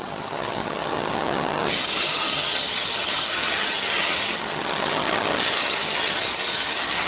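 Steady hissing rush of shovel-plant machinery working hot steel at a furnace, with no clear beat or tone; the hiss grows louder about two seconds in.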